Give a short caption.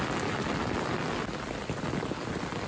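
Steady rain falling on leaves and grass, an even hiss of many drops.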